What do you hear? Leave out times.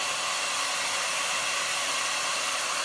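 A scattering of light taps and scrapes from a putty knife working the patch.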